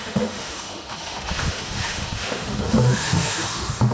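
Corded electric drill running, driving a screw through a plastic tub into a wooden board, its motor pitch rising and falling.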